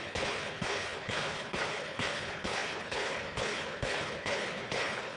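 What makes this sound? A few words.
power hammer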